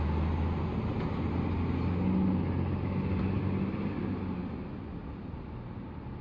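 Intercity bus's diesel engine running as the bus pulls away and drives off, a steady low hum that fades from about halfway through as it moves into the distance.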